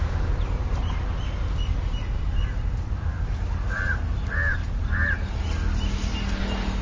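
A crow cawing three times in quick succession, about half a second apart, over a low steady background hum.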